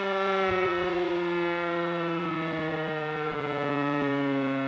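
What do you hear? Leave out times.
E57 electro-mechanical rotary siren sounding a test alarm. Its falling tone winds down.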